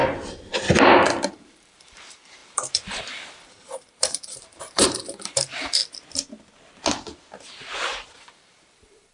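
Steel hatchet head set down into the slot of a wooden stand: a sharp knock at once and a second, equally loud knock about a second later. Then lighter clicks, taps and rustles as a leather strap is laid over the handle and its brass snap pressed shut.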